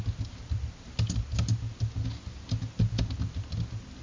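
Computer keyboard being typed on: irregular, separate keystrokes as a line of C code is entered.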